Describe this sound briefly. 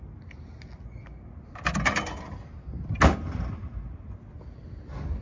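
The Ferrari Dino 246 GT's rear engine lid being handled: lifted open.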